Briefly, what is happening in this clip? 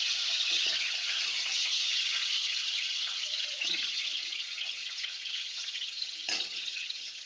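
Curry leaves sizzling in hot oil with mustard seeds and cumin in a kadhai, the tempering (tadka) stage.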